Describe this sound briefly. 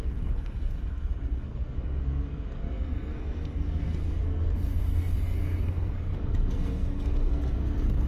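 Car engine and road rumble heard from inside the cabin while driving slowly; the engine's low note drifts up and down as the driver works the throttle.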